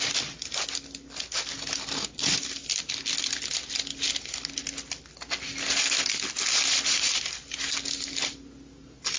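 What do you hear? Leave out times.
A knife cutting through a crisp-toasted croque monsieur on baking paper: irregular crunching of the crust and crinkling of the paper.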